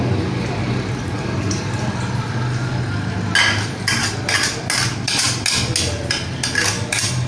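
A metal spoon knocking against a plastic yogurt cup as yogurt is scraped out into a karahi: about a dozen sharp taps in quick succession, starting a few seconds in. A steady low hum runs underneath.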